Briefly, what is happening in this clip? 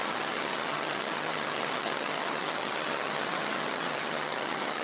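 Steady rush of river water flowing over rock ledges.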